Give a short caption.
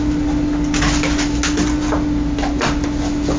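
A man's breathing and sniffing.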